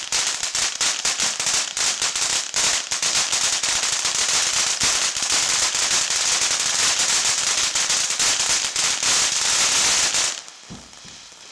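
Ground fountain firework spraying sparks with a dense, rapid crackle. The crackling cuts off suddenly about ten and a half seconds in, and a much quieter hiss goes on as the fountain keeps burning.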